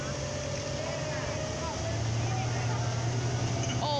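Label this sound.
motorboat engine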